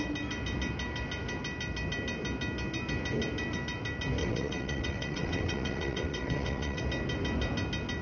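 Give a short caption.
Vintage mechanical railroad crossing bell ringing fast and steadily, over the continuous low rumble of freight cars rolling through the crossing.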